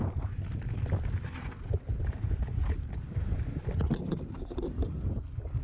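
Wind buffeting an action camera's microphone during a mountain-bike trail ride, a gusty low rumble. Irregular clicks and knocks come through from the tyres and bike running over rough dirt.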